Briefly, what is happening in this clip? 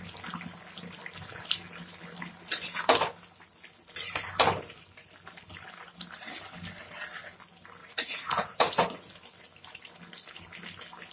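Potatoes simmering in water in a steel pan, a steady bubbling hiss, broken by irregular clinks and knocks of steel kitchenware.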